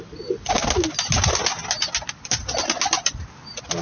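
A domestic pigeon giving a soft, low coo, then a run of sharp, irregular clicks and flutters lasting about two and a half seconds. The clicks fit its wings flapping as it hops off the ground.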